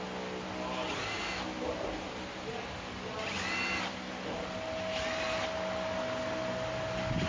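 Cordless power screwdriver whirring in about four short bursts, each rising in pitch as it spins up, as it backs out the bolts holding the mechatronic valve body on a ZF 6HP28X automatic gearbox.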